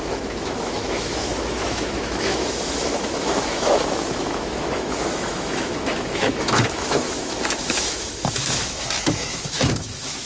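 Footsteps over a steady outdoor hum, then from about halfway a run of clicks and knocks as a car door is opened, a man climbs into the seat and the door is pulled shut near the end.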